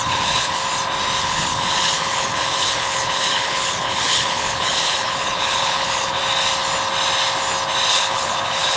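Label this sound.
steam crane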